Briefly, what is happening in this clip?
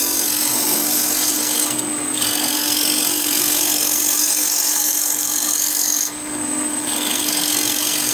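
A Boxmaster scraper cutting a wooden handwheel spinning on a wood lathe: a steady rasping cut that throws off shavings.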